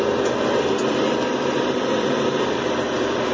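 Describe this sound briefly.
Massey Ferguson 1135 tractor's six-cylinder diesel engine working steadily under load as heard inside its cab, driving a PTO forage chopper (Gehl 1275) cutting corn.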